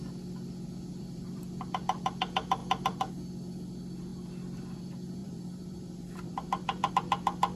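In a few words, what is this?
spoon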